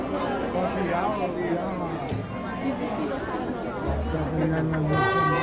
SBG, Plaça - Festa Major, Grallers y Gigantes
Dia de Festa Major en Sant Bartomeu. Los grallers acompañan a los gigantes desde la parroquia municipal hasta la Plaça del Casal.
St Bartomeu del Grau, Spain, 24 August